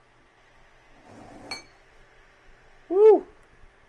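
AnkerMake M5 3D printer's stepper motors running as it extrudes filament through the hotend. A faint steady motor tone is joined about three seconds in by one short whine that rises and falls in pitch. A light tick with a brief ping comes a little before the whine.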